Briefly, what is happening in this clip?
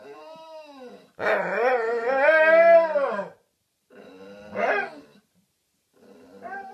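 Two dogs vocalising at each other.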